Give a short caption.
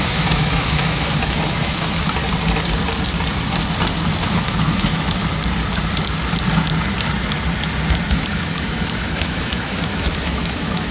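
HO-scale double-stack model train running along the track.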